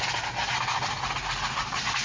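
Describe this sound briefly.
Bristle brush scrubbing oil paint onto canvas.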